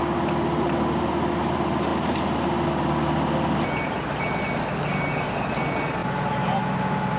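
Heavy diesel lorry and plant engines running steadily; about halfway through, a lorry's reversing alarm beeps about twice a second for a couple of seconds.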